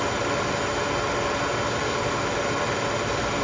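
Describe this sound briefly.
16mm film projector running: an even, steady whirring hum with several constant tones.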